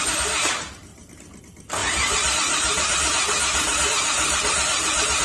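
Old Toyota Crown engine cranking on its starter without catching, in two spells with a short pause about half a second in, while its distributor is turned by hand to find the ignition timing. The engine gets spark and fuel but the timing is off.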